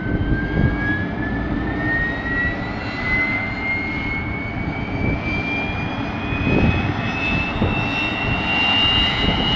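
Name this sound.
helicopter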